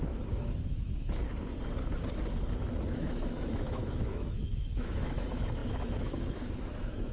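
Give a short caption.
Wind buffeting the microphone of a rider-mounted camera and mountain bike tyres running over a rough dirt and rock trail at speed, a steady loud rush with three short dips.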